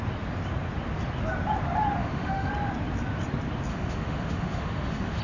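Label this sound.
rooster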